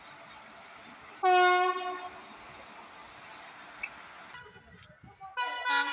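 Indian Railways electric locomotive horn: one loud, short blast that fades over about a second, over the steady rumble of a passing train. After a break, another locomotive horn gives a brief blast near the end.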